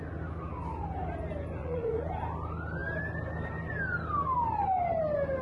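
Emergency vehicle siren wailing in slow sweeps, each rising for about two seconds and falling for about two seconds. It grows louder in the second half.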